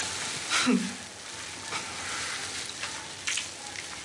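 Bubble-bath foam crackling and fizzing with small movements of bath water, and a few short, sharper sounds, the loudest about a second in.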